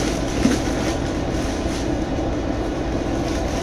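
Paper stuffing rustling softly as it is handled inside a leather tote bag, over a steady low rumble.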